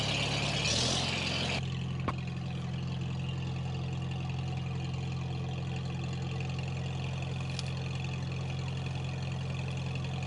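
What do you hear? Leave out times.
Farmall H tractor's four-cylinder gasoline engine idling steadily.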